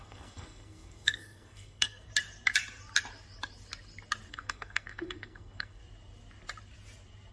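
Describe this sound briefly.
Metal spoon clinking against a glass tumbler while stirring turmeric powder into water: runs of quick, sharp ringing taps with short pauses between the runs.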